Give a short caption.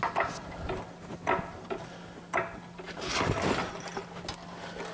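A heavy trailer brake drum and hub assembly being worked onto a 15,000 lb axle spindle from a floor jack, making irregular metal clicks, clunks and scraping.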